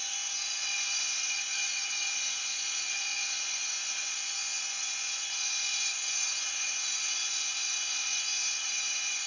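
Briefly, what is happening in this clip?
Band saw running steadily as it cuts a curved outline through a thick block of wood, a steady high whine that does not change.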